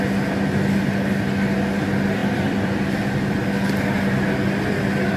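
Steady low hum of a room air conditioner, with a constant low tone and no other events.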